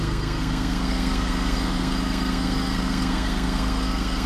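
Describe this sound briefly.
Small engine of a Lukas hydraulic power unit running steadily, driving the hydraulic pump for a rescue cutter; its note steps up or down a few times.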